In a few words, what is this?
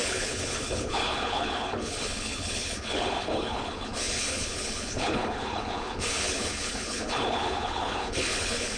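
breathing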